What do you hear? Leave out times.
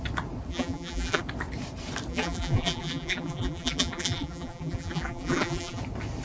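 Domestic cat eating dry kibble from a wooden bowl: soft, irregular crunches and clicks as it bites and chews the pellets, with a few sharper crunches now and then.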